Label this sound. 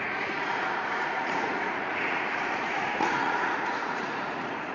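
tennis ball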